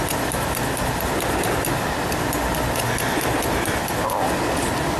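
Haircutting shears snipping wet hair over a comb in a quick, even run of crisp clicks, about four to five snips a second, thinning out to a few scattered snips in the second half.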